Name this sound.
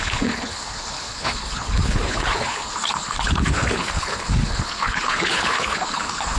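kayak paddle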